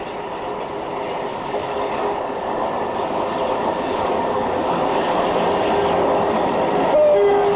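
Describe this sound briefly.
Passenger train passing close through a station, its wheels running and clattering on the rails.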